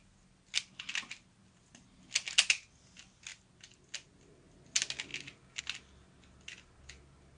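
Plastic Pyraminx puzzle being turned quickly by hand: sharp clicking clacks of its pieces, a few turns at a time in short bursts with brief pauses between.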